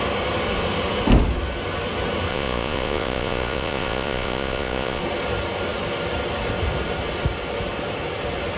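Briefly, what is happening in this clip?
Eberspächer diesel heater running, its fan blowing steadily through the floor vent with a steady hum.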